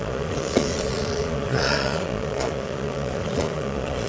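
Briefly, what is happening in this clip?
Kitchen knife cutting raw chicken breast on a plastic chopping board.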